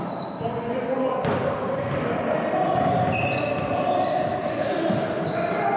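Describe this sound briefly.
A basketball bouncing on a hardwood gym floor during a game, with players' voices calling out, all echoing in a large gym.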